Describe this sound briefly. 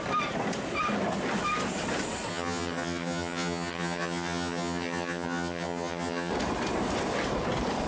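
Kerr-Stuart 'Brazil' class 0-4-2 saddle tank steam locomotive 'Melior' passing close, with steam hissing from its cylinders. Its narrow-gauge coaches follow, wheels clicking and clattering over the rail joints.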